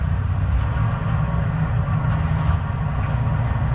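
Open jet boat under way at cruising speed: a steady low rumble of engine with rushing air and water, unchanging in level.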